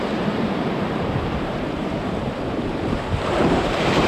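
Ocean surf washing and breaking against jetty rocks, a steady rush of water that swells louder about three and a half seconds in as a wave surges through.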